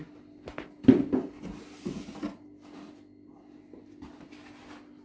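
Cardboard box and paper packaging being handled: a few knocks and rustles, the loudest about half a second in, then quieter.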